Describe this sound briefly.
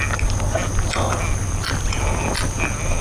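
Fishing reel being cranked at a steady pace to retrieve a jig.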